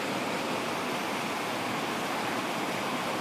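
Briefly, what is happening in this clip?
Water pouring steadily into a carp pond from an inlet spout, a constant even rush.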